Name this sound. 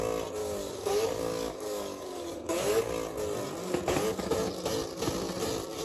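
car engine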